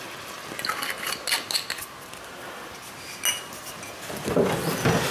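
Kitchenware clinking and clattering as it is handled: a few light ringing clinks about half a second in, one sharper ringing clink past the middle, and some clatter near the end.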